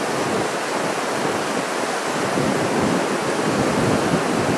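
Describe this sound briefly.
Steady, even rushing of falling water in a gorge.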